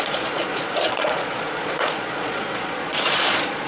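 Potting soil being picked and crumbled off a plant's root ball over a plastic tub: a few sharp little taps of soil landing, then a brief rustle.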